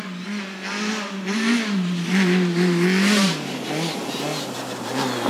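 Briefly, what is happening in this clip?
Peugeot 306 Maxi Kit Car's high-revving two-litre four-cylinder rally engine driven hard on a special stage over several passes. The revs climb and fall sharply again and again with quick gear changes and lifts off the throttle.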